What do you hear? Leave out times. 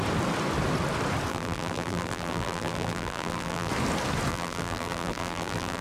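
Heavy rain falling steadily, with scattered drops ticking close by.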